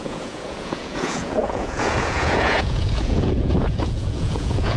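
Wind buffeting the microphone of a snowboarder's action camera during a downhill run, rumbling louder from about two seconds in, mixed with the hiss of the snowboard sliding and scraping over the snow.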